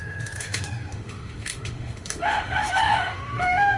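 A rooster crowing about halfway through: one call of about a second, with a shorter note after it. Soft crinkling clicks from a ketchup packet being squeezed and a low steady hum sit underneath.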